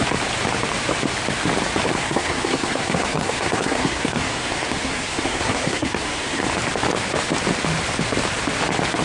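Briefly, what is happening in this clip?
Heavy rain falling on forest foliage: a steady rushing hiss filled with many separate, close drop hits on leaves.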